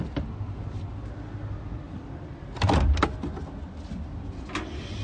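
Front-loading washing machine door being opened: a cluster of clunks from the door latch about halfway through, a single click about two seconds later, then a soft rustling as a gloved hand handles the door and drum.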